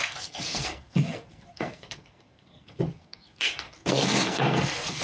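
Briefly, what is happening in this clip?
Brown pattern paper rustling and crackling in two long stretches as a piece is cut off and the sheets are handled, with a few light knocks on the table in between.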